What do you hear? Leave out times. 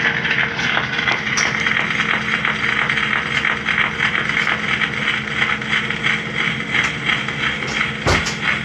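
Edison cylinder phonograph starting up: the spring motor runs with a steady hum as the mandrel turns.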